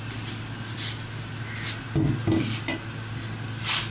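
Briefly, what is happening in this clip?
Cookware being handled on a gas stove: light clinks and knocks around an empty non-stick kadhai.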